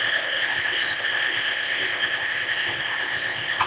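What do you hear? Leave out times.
Night insects calling: crickets chirping in a regular rhythm over a continuous high-pitched buzzing drone.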